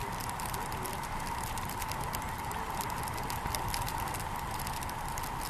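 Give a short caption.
Airflow of paraglider flight rushing over the harness-mounted camera's microphone.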